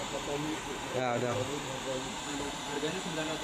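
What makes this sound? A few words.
machine noise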